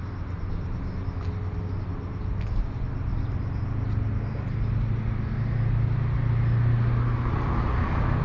宜蘭市南津里, Yilan County - In the bottom of the track
In the bottom of the track, Traffic Sound, Birds, Trains traveling through
Sony PCM D50+ Soundman OKM II
Yilan City, Yilan County, Taiwan, 26 July 2014